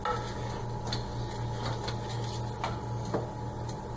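Wooden spatula stirring thick gravy in a metal pot, knocking against the pot four times, the first knock the loudest.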